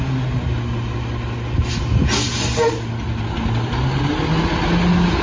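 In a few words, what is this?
garbage truck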